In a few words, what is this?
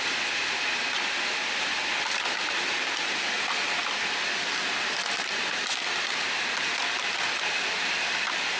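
vacuum cleaner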